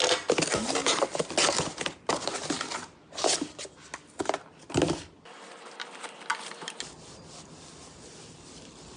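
Box cutter slicing through packing tape on a cardboard box and the box being torn open: a quick run of sharp rips, scrapes and crinkles. It stops about five and a half seconds in, leaving only faint handling sounds.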